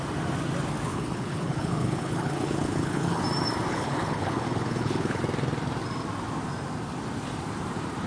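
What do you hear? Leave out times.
Steady hum of nearby motor traffic.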